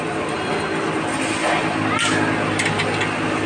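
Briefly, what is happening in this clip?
Wrenches and a screwdriver clinking against the rocker arms and adjusting screws of a FAWDE CA4DF3 diesel engine's valve train as the valve clearance is set.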